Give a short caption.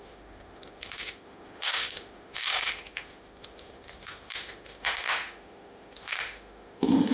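A red onion's papery skin being peeled, with scattered crackles and a longer tearing rasp.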